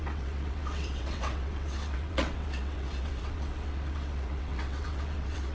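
Scattered faint clicks and taps of small tools and objects being handled during a search, the sharpest about two and a half seconds in, over a steady low hum.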